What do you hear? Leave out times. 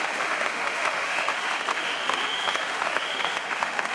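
Audience clapping, a dense steady applause, with a thin high tone coming and going above it.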